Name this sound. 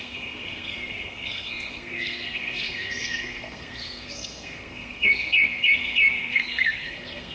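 bird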